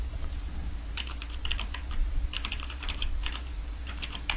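Typing on a computer keyboard: clusters of quick key clicks starting about a second in, with short pauses between the clusters.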